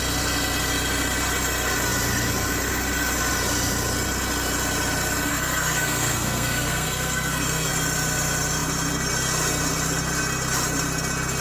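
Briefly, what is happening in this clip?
An engine running steadily at a constant speed, a continuous drone with a low hum.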